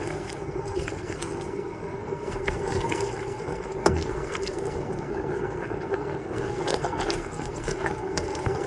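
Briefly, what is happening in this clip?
Vegetables cooking in liquid in a pot.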